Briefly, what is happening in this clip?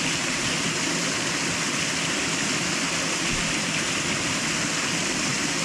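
Steady rush of water from a small waterfall pouring into a stream pool, an even, unbroken noise.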